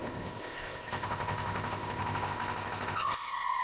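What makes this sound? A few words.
tractor engine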